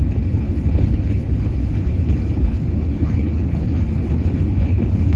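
Airbus airliner heard from inside the cabin while rolling on the ground: a steady, dense low rumble of jet engines and wheels, with a faint steady high whine above it.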